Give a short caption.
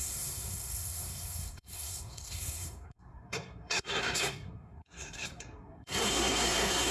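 Angle grinder grinding down welds on a steel bumper, in several steady stretches cut together.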